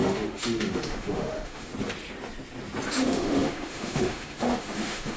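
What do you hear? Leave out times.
Low voices talking while a packed stand-up paddleboard backpack is handled and its straps worked.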